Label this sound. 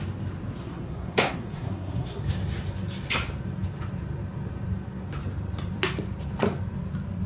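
cockatoo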